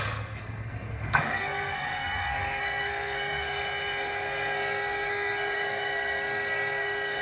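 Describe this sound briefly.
Electric pallet truck's hydraulic pump motor running at a steady pitch, a high electric whine, while the forks are raised.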